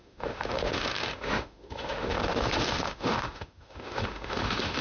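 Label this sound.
slime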